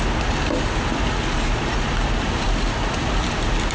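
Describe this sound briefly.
Mackerel fillet sizzling on a wire grill over a charcoal fire, a steady hiss with scattered small crackles.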